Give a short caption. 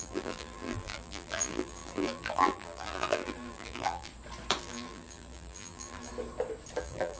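Dogs whining and whimpering in short, irregular calls while begging for ice, with scattered brief clicks among them.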